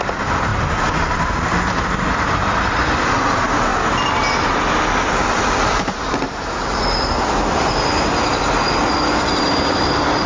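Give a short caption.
Loud, continuous street noise from a crowd at night.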